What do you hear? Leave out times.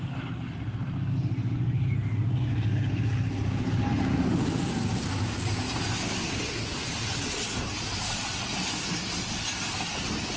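A ZCU-30 diesel-electric locomotive passes close by.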